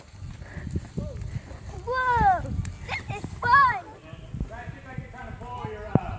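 Horse hoofbeats on arena dirt, with a person's voice calling out loudly twice, about two and three and a half seconds in, and quieter talk after that.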